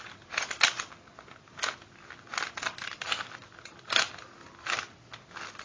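Plastic Rubik's cube being twisted by hand during a solve: irregular clicks and clacks as its layers turn, about a dozen spread unevenly.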